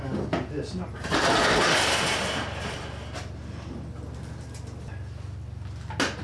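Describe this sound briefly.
The front door of a Pepsi vending machine is worked open and later shut.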